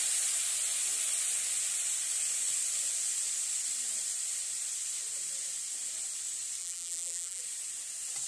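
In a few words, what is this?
frying food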